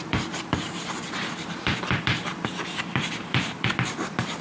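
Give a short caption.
Chalk writing on a chalkboard: a quick, irregular string of sharp chalk taps and short scratches as words are written out.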